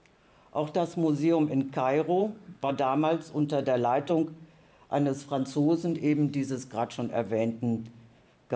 Conference Room, Technisches Rathaus, Townhall, Hamm, Germany - colonial traces in Hamm the mummy club
Der Sitzungssaal im Technischen Rathaus ist nach Corona-Standarts voll besetzt. Die Museumsarchivarin, Maria Perrefort, hat die Geschichte des Hammer Mumienvereins recherchiert und berichtet mit einigen eindruecklichen Zitaten aus der Zeit. Es geht um Spuren des Kolonialismus in Hamm. In der allerersten Veranstaltung dieser Art werden einige solcher Spuren zusammengetragen, gesichert, diskutiert. Was koennten weitere Schritte in dieser Spurensuche und Aufarbeitung sein?
The boardroom in the Technical Town Hall is full to Corona Law standards. Museum archivist, Maria Perrefort, has researched the history of the Mummy Society in Hamm and reports back with some thought-provoking quotes from the time. The evening's topic is traces of colonialism in Hamm. In the very first event of this kind, some such traces are collected, secured, discussed. What could be further steps in this search for traces and reappraisal?
For info to the event, see also